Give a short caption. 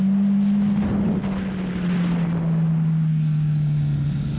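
Honda CBR1000 sport bike's inline-four engine running under way.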